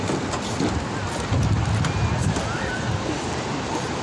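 Outdoor seaside ambience: wind buffeting the phone's microphone, rumbling most strongly from about one and a half to two and a half seconds in, over a background of distant voices.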